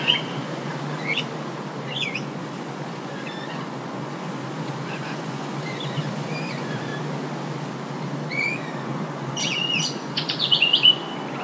Rainbow Lorikeets, North Fremantle WA, Australia - Rainbow Lorikeets and Other Birds - typical suburban soundscape for the area.
Captured this on lunch break. These sounds are very familiar to locals.
The local population of rainbow lorikeets came from a local university that had a selection in captivity, but they escaped. That small nucleus of birds bred and bred and now they are very common, and a huge pest to orchards and farms. They are, however, objectively stunning.
This tree had several species of birds in it, but I couldn't keep my eyes off a pair of rainbow lorikeets, sitting atop the tree.
Recorded with a Zoom h2n, with a zoom wind jammer fitted. I stuck it on a selfie stick and held it up to get closer to the birds. ATH-MX40 headphones. XY Mode (I'm experimenting with XY mode, rather than MS at the moment)